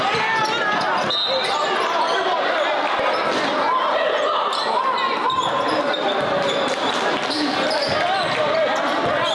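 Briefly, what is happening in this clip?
Live basketball game sound in a gym: a basketball bouncing on the hardwood court, with short impacts scattered throughout, under many overlapping voices of players and spectators.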